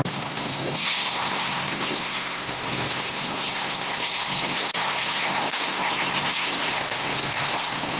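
Potato pieces frying in hot fat on a steel disc grill plate (tanjiraca) over a wood fire, a steady sizzle. A sudden loud hiss about half a second in as more potato pieces go into the hot fat.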